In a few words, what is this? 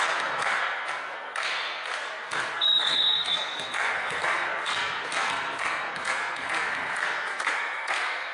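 clapping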